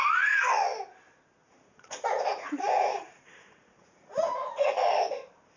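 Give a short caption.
Baby laughing hard in four bouts with short pauses between them. The first bout is the loudest.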